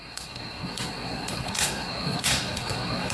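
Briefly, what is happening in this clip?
Background ambience fading in from silence: scattered sharp ticks and clicks over a steady high-pitched whine.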